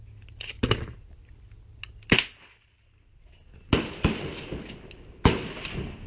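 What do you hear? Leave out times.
Gunshots on a pistol range: about a dozen sharp single reports at uneven intervals, some in quick pairs, each with a brief echo.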